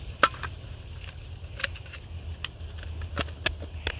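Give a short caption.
Small handling noises: scattered clicks and crackles from hands working a small box and rustling dry wood shavings.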